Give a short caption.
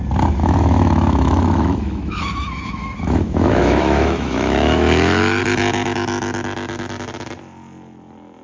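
Harley-Davidson V-twin revving hard while its rear tyre spins and skids on asphalt in a burnout donut, the engine pitch climbing several times.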